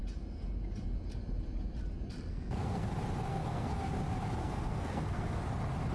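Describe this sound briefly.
Car driving at speed: a low road rumble inside the cabin with scattered light clicks.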